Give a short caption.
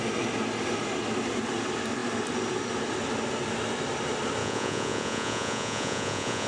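Boeing 777-300ER's GE90 jet engines running with a steady whine and hum, several steady tones riding on the noise.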